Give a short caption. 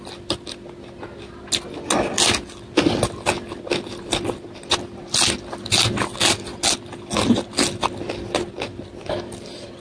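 Close-miked chewing of raw cabbage leaf dipped in chilli sauce.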